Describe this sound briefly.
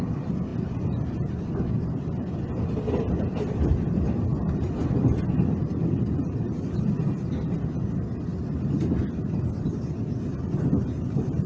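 Taiwan Railways express train running along the line, heard from inside the passenger car: a steady low rumble with a few faint, irregular clicks.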